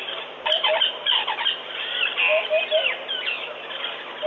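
Burchell's coucal giving short low hoots in groups of two or three, the slow lead-in to its fast bubbling call, among the chirps and whistles of other birds.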